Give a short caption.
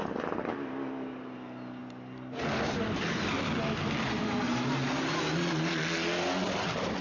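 Mitsubishi Lancer Evolution X rally car's turbocharged four-cylinder engine at full throttle, revving up through the gears with the pitch climbing and dropping at each shift.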